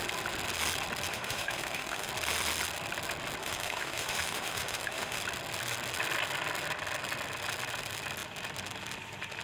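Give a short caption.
Bicycle riding on a brick-paved cycle path beside a busy road, heard from a camera on the bike: a steady rush of passing car traffic and riding noise, with small rattles and knocks as the bike goes over the paving.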